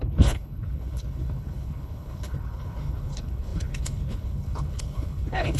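Idling car engine heard inside an SUV's cabin as a steady low rumble, with a sharp clunk about half a second in as the passenger door is opened, then small knocks and rustles as someone climbs into the seat.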